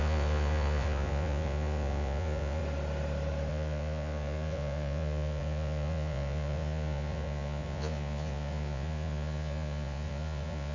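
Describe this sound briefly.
Neuson 6003 RD mini-excavator's diesel engine running steadily.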